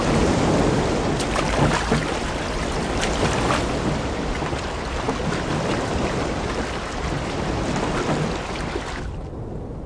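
Sea water rushing and splashing around a rowed wooden boat, with sharp oar splashes in the first few seconds. The rushing cuts off about nine seconds in, leaving a quieter, duller sound.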